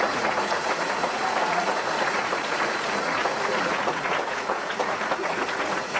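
Crowd applauding after a point in a badminton match: dense, steady clapping.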